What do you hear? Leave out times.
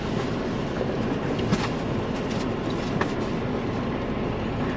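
Ford Bronco crawling slowly over a rocky trail: a steady low engine and drivetrain rumble, with scattered knocks and clunks as the tyres and suspension work over the rocks.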